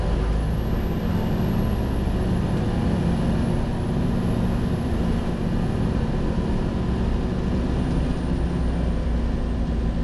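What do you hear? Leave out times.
Interior sound of a 2003 Gillig Phantom transit bus under way.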